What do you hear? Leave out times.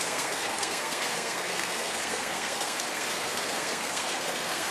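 Steady rain falling, a faint even patter with the odd single louder drop.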